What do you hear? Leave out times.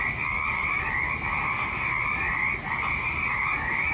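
A dense, unbroken chorus of many frogs calling at once, their calls massed at two pitches, one higher and one lower: a spring frog chorus.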